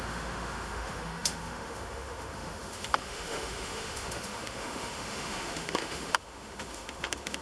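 Steady muffled rumble of wind buffeting a windproofed camera microphone, broken by a few sharp clicks and snaps. The rumble drops off suddenly about six and a half seconds in.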